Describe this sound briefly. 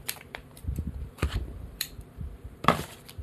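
Irregular taps, knocks and scratchy rubbing from hands working a bowling shoe's sole against the Velcro sheet being glued to it, with masking tape being handled, over a low steady hum.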